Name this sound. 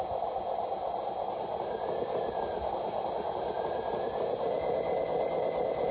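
RC truck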